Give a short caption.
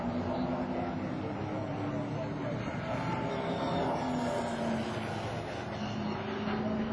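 Several stock-car-style race cars' engines running hard as they pass at racing speed, the pitch repeatedly rising and falling as they accelerate, change gear and go by.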